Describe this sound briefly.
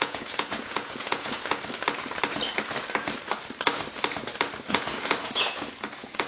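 Floor-standing bicycle pump worked in quick repeated strokes to inflate an AirSac air-cushion bottle protector.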